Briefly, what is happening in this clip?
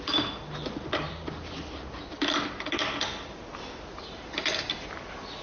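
A wrench clinking against the top nut of a car's front strut piston rod as the nut is run down, with a hex key holding the rod.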